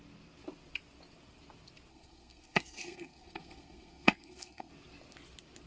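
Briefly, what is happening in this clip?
Scattered light clicks and taps from handling a frozen mango ice candy in its plastic bag over a paper plate.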